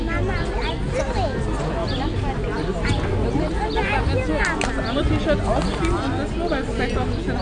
berlin, lohmühle wagenburg - fleemarket ambience
people gathering at the sunday fleemarket at Lohmühle laager
(SD702 DPA4060)
Berlin, Germany, 12 May 2013